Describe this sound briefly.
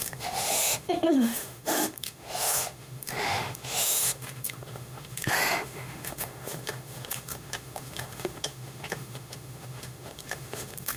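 Close-miked chewing and biting of steamed momos (dumplings) dipped in spicy chutney.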